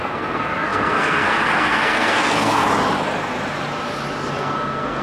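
A motor vehicle passing close by: its rushing road and engine noise swells over about two seconds, peaks around the middle, then falls away quickly.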